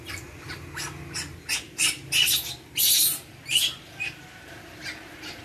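Cloth towel rubbing briskly over a wet baby macaque's fur, a run of short scrubbing strokes that come thickest about halfway through, over a faint steady hum.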